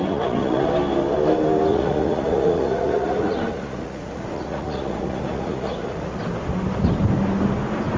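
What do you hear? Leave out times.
A motor vehicle's engine accelerating close by, its pitch rising, dropping at a gear change and rising again.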